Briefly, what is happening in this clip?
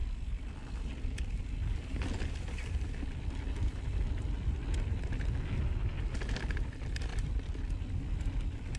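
Wind rumbling over the microphone of a camera on a mountain bike's handlebars, with tyre noise on a dirt trail and frequent short clacks and rattles as the bike runs over bumps.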